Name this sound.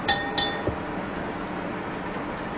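spoon on glass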